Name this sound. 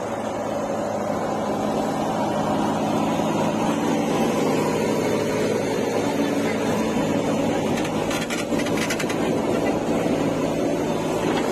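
diesel engine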